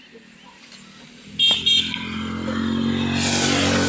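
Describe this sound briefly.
A passing motor vehicle.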